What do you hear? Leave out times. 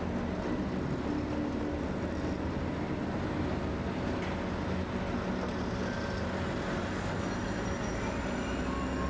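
Subway train running on the track: a steady rumble.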